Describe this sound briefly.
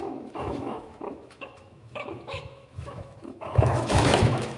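Meerkats growling and chattering as they feed.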